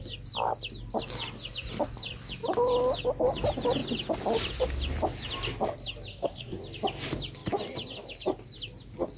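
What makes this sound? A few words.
chicken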